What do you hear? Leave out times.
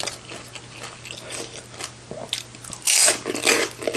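Close-up eating sounds.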